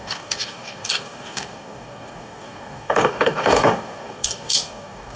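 Small clicks of hardware being handled, then a burst of plastic clatter about three seconds in as a plastic screwdriver case is opened and a screwdriver taken out, with one sharp click a little later.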